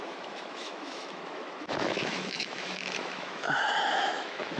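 Steady rush of a river flowing, with rustling and footsteps, a sharp knock about two seconds in, and a short ringing clink a little before the end.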